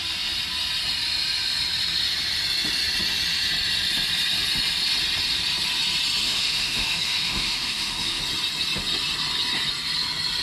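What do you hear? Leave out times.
Railway wagons rattling and clanking as they roll slowly along the track, with many irregular knocks and a steady high hiss and whine from the wheels on the rails.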